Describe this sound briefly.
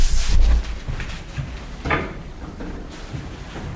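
Microphone being handled and rubbed.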